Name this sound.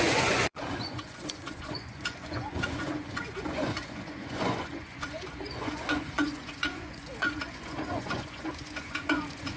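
water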